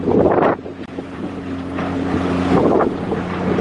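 Steady low engine hum from a docked ferry, running at idle, with irregular gusts of wind buffeting the microphone.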